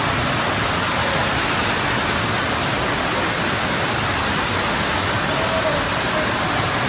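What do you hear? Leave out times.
Steady rushing of pumped water streaming up the ramp of a surf-simulator wave machine.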